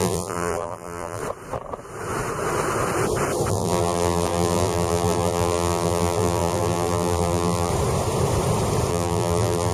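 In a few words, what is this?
ocean waves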